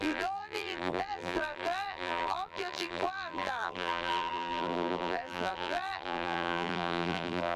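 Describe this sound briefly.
Rover 216 rally car's 1.6-litre engine heard from inside the cabin at full stage pace, its pitch repeatedly climbing and dropping with throttle, gear changes and braking between corners.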